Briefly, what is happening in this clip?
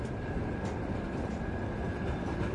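Passenger coaches rolling past on the rails, picking up speed on departure: a steady rumble with scattered clicks of the wheels over the track, and a thin whine that creeps slowly higher in pitch as the train gathers speed.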